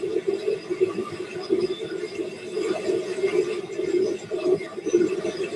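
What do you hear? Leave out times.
Water and grist running into a distillery mash tun: a steady rush with a hum underneath.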